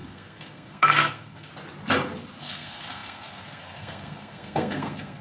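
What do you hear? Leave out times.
A metal fork clinking against a ceramic bowl and dishes being handled, with many sharp clicks and knocks, as eggs are beaten in the bowl.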